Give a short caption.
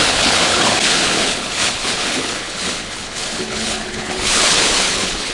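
Clear plastic bag crinkling and rustling as it is handled.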